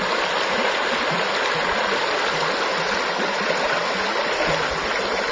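Shallow river running over stones in a riffle: a steady rush of water.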